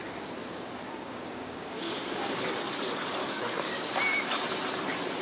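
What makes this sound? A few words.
animal calls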